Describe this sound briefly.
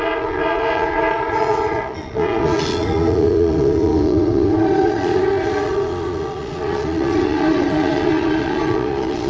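Amtrak passenger train's locomotive air horn sounding a long sequence of blasts with a few short breaks as the train approaches.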